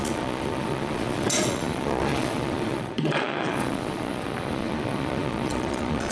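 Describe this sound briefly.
Grooming shears snipping a Shih Tzu's long coat in quick runs of crisp metallic clicks, with a few louder knocks between the runs.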